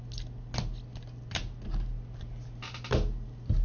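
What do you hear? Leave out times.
Trading cards in clear rigid plastic toploaders clicking and clacking against one another as a stack is sorted by hand.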